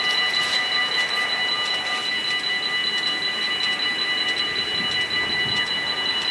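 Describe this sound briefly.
Warning bells of a Dutch automatic half-barrier level crossing (AHOB) ringing steadily in high, even tones, signalling that the crossing is closed.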